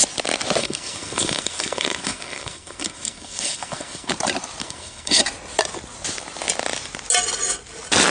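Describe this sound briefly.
Crinkling and rustling of food packaging mixed with small clicks and clinks of utensils and containers.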